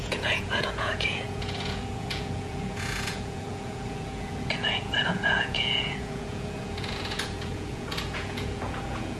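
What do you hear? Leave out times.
Soft whispering over a steady low hum in a quiet room.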